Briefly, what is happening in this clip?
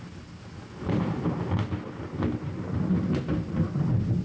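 Thunder over steady rain.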